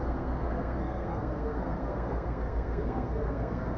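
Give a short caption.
Busy city street traffic: cars and city buses passing through an intersection with a steady engine and tyre rumble, mixed with the voices of people on the sidewalk.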